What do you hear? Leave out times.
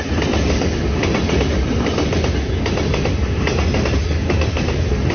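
A freight train's cars rolling past with a steady rumble, the wheels clicking repeatedly over rail joints.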